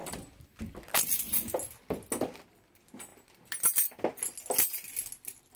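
A pet dog making short, repeated vocal sounds, mixed with several brief bursts of metal jingling.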